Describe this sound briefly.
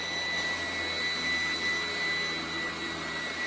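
Sanitaire S675 commercial upright vacuum running continuously on a rug, with a steady high jet-like whine over its motor drone. The lower drone wavers up and down as it is pushed back and forth.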